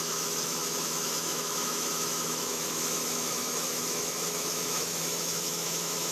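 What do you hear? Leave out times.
Cessna 172 Skyhawk's piston engine and propeller running steadily in cruise flight, heard on board as a loud, even drone mixed with rushing airflow.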